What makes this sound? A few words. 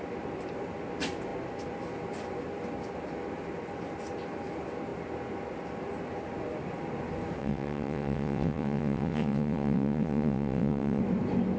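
tram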